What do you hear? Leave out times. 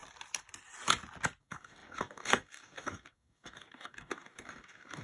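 A cardboard box and its packaging being handled and opened: irregular sharp taps, scrapes and rustling of card and paper.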